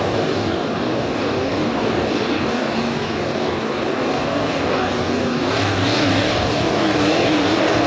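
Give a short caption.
IMCA Modified dirt-track race cars' V8 engines running as the cars circle the track, a continuous drone whose pitch wavers up and down as they come on and off the throttle.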